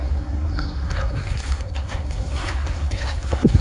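Wind buffeting an outdoor microphone as a steady low rumble, with light handling clicks and one sharp thump about three and a half seconds in. A thin high whine stops within the first second.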